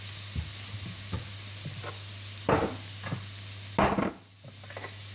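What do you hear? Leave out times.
Shredded cabbage sizzling as it stir-fries in a metal pan.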